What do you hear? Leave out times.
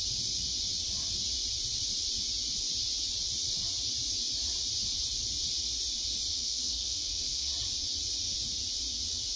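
Steady, high-pitched insect chorus, an even hiss with no breaks.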